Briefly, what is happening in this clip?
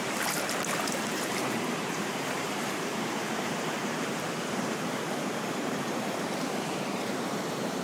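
Steady rushing of a shallow, rocky stream flowing over riffles.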